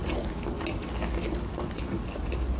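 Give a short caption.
Close-up chewing of a soft tortilla wrap after a bite, with many small wet mouth clicks.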